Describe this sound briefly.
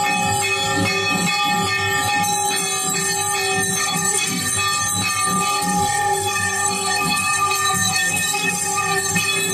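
Temple bells clanging continuously during an aarti, with sustained ringing tones over a fast, even beat underneath; loud and unbroken.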